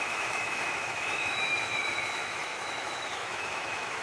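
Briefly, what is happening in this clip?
Large audience applauding, the clapping slowly dying down.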